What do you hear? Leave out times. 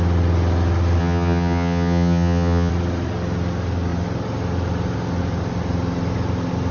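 Steady drone of a small bush plane's piston engine and propeller, heard from inside the cabin in flight.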